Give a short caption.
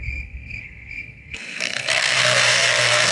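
A small pen-style rotary tool grinding the iPhone's metal frame to widen the charging port opening for a USB-C plug. The grinding comes in two loud stretches.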